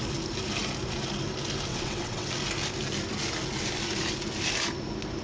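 Plastic cling film crinkling and crackling as it is peeled off the face and crumpled. It swells to its loudest just before it cuts off suddenly near the end.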